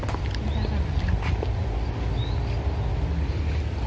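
Wind rumbling on the microphone outdoors, with scattered faint clicks and a brief high chirp about two and a half seconds in.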